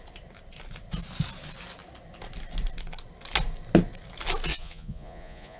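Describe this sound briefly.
A trading-card pack's wrapper being torn open and crinkled by hand.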